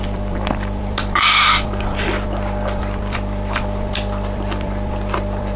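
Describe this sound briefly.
Close-miked chewing of cooked pork: wet mouth clicks and smacks throughout.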